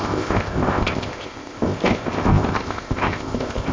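Footsteps on a steep path of loose rock and dirt, with plastic trash bags rustling against the camera and wind rumbling on the microphone. The steps and rustles come as irregular knocks, the loudest about two and a half seconds in.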